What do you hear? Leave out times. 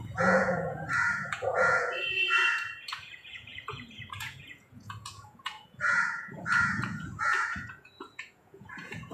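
Crows cawing, a string of short harsh calls in several runs.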